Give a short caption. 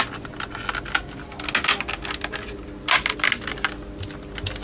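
Irregular sharp clicks and snaps of a car display unit's black plastic housing and clips being pried and handled while it is taken apart.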